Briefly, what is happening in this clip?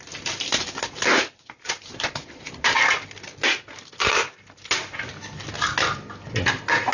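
Hands handling paper and plastic.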